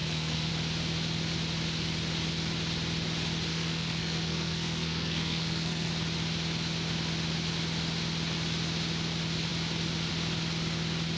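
Tow boat's engine running steadily at towing speed, a constant low hum with a steady hiss over it.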